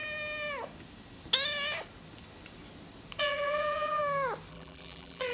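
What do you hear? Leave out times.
Young kitten meowing over and over.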